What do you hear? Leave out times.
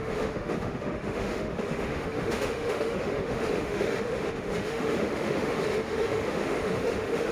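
Train running over a railway bridge, heard from on board: a steady, loud noise of wheels on the rails, with a few faint knocks.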